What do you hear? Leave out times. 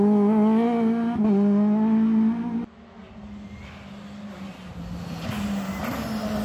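Rally cars driven hard on a special stage, engines revving high and wavering in pitch with throttle and gear changes.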